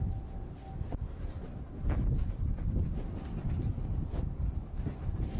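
Strong gusty wind buffeting the microphone: a loud, low rumble that rises and falls with the gusts, with a few short knocks.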